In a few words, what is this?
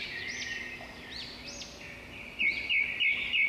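bird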